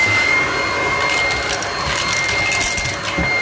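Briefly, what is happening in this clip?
Dreame T20 cordless stick vacuum running with a steady high-pitched motor whine and rushing airflow.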